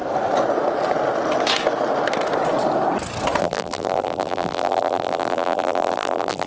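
Skateboard wheels rolling steadily over smooth skatepark ground, with a brief break a little past two and a half seconds in. A few sharp clacks come around the middle and again near the end.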